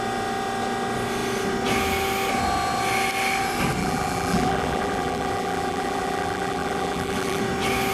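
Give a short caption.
The hydraulic power unit of an Accurpress Edge 120-ton CNC hydraulic press brake running with a steady hum.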